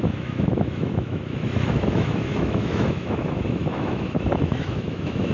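Wind buffeting the microphone of a phone carried on a moving motorbike, a steady rumbling rush, with the ride's road and engine noise blended in underneath.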